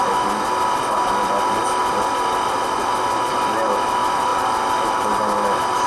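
Steady background hiss with a thin, constant tone, and faint, indistinct voices in the background.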